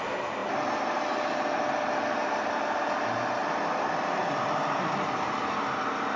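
1:14 scale RC truck running, its sound module playing a steady diesel truck engine noise that gets a little louder about half a second in.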